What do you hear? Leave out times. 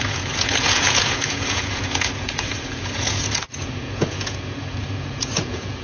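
Noodles frying in a hot pan.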